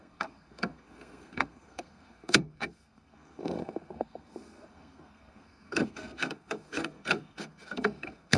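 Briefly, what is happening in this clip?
Irregular clicks, knocks and scraping of plastic dashboard trim and parts being worked loose and pulled out of a Holden VS Commodore's dash, in short bursts with brief pauses.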